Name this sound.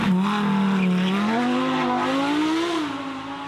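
car engine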